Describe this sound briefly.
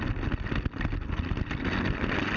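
ATV engine running steadily while the quad rides a rough gravel trail, with frequent short knocks and rattles from the bumps.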